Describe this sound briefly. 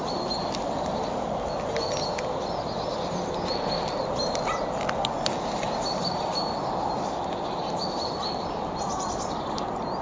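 Wind noise buffeting the microphone.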